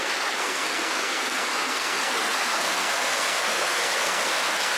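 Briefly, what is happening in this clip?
Waterfall: a steady rush of falling water.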